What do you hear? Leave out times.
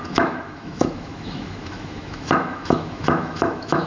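Cleaver slicing fresh turmeric root on a wooden chopping board: sharp knocks of the blade hitting the board, in uneven runs of a few strokes with short pauses.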